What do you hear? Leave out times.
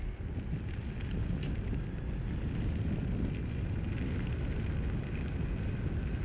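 All-terrain wheels of an Evolve electric longboard rolling over a gravel road, with wind buffeting the microphone.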